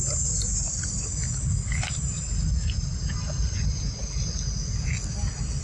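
Insects droning steadily at a high pitch, with scattered faint clicks and a low rumble underneath.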